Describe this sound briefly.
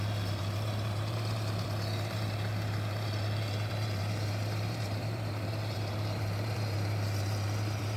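Steady, low-pitched mechanical hum that holds the same level and pitch throughout, with no knocks or changes.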